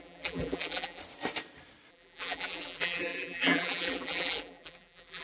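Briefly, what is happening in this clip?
Hand turning a 1962 BSA A10 Super Rocket crankshaft between lathe centres to check flywheel runout: faint, irregular rubbing and knocking handling noises of skin and fingers on the metal flywheels.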